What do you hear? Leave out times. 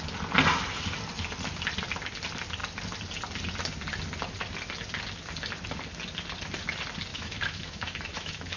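Hot lard sizzling and crackling on freshly fried confit chicken legs.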